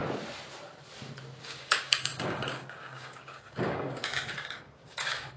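A small plastic bangle knocked and slid about on a concrete floor by a cat's paw: short scraping rattles, with two sharp clicks about two seconds in.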